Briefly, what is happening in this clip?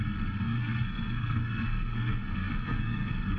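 Dirt-track modified race car's V8 engine running at a low, steady speed, heard from inside the cockpit as the car rolls slowly off the track.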